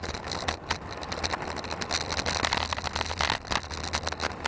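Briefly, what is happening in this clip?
Steady wind rumble on the microphone of a camera mounted on a road bike in motion, mixed with tyre-on-asphalt noise and small rattles of the bike.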